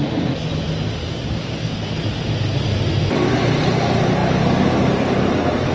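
Street traffic noise: a steady low engine hum under an even rush of noise, shifting abruptly about three seconds in.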